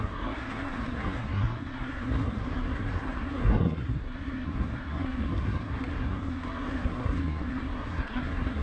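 Wind rushing over the microphone and tyres rolling on tarmac as a mountain bike is ridden at speed, with a steady low hum. A thump about three and a half seconds in.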